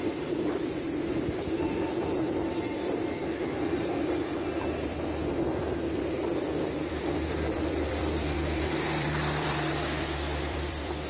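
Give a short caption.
KAI Commuter electric commuter train running past along the platform, its wheels rumbling steadily on the rails.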